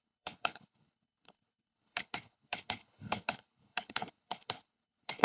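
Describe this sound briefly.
Keypad buttons of a Satlink WS-6906 handheld satellite finder clicking as the arrow and OK keys are pressed to spell a name on its on-screen keyboard. The clicks come in quick runs of several presses.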